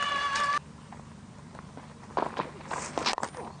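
A cricket bat strikes the ball with one sharp crack about three seconds in: the shot that goes up in the air and is caught. A few soft footfalls from the bowler's run-up come just before it, over quiet ground ambience.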